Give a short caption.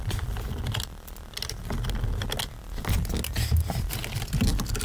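Irregular clicks, taps and knocks of plastic trim being handled: the steering-column shroud, held only by snap latches, worked apart by hand, with some dull bumps.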